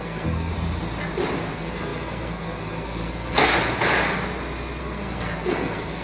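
Front-loading garbage truck with its engine running steadily, and a loud crashing rush a little past halfway as the raised container is tipped into the hopper.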